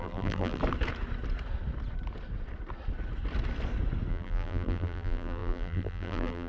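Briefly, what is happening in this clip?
Mountain bike riding fast down a rough dirt trail, heard from a GoPro on the rider. Wind buffets the microphone as a steady rumble, over a constant clatter and rattle of the bike on bumpy ground.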